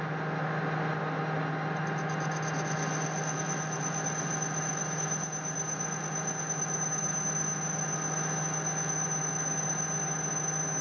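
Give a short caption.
Metal lathe running steadily while a single-point tool faces and chamfers a workpiece held in soft jaws, with a thin, high-pitched squeal from the cut.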